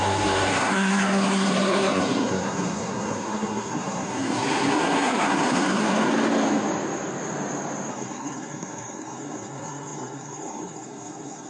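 Two vehicles pass on the road, each swelling and fading as it goes by: one about half a second in and a black Jeep around the middle. A steady high cricket chirr runs underneath.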